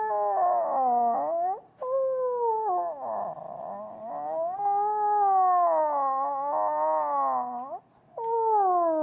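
A man imitating a cow moose in heat by voice through cupped hands: long, wavering, nasal wails that slide down in pitch, broken by short pauses about one and a half and seven and a half seconds in.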